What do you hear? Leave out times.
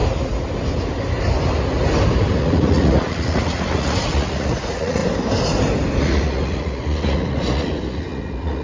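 Empty freight autorack cars rolling past, their steel wheels rumbling steadily on the rails.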